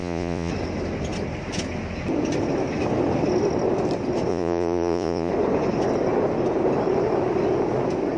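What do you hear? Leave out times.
Safari jeep driving along a dirt track: steady engine and tyre noise.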